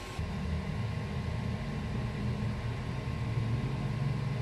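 Steady low hum and whir of the Tesla Model S's cooling and climate fans running in the cabin during high-power Supercharging, with a faint steady high whine. It begins a moment in.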